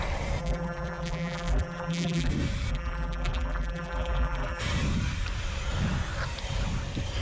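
Wind rushing over an action camera's microphone while a BMX bike rolls down the track, with tyre noise as it moves from asphalt onto dirt. The noise is steady and heavy in the low end, with a few brief swells.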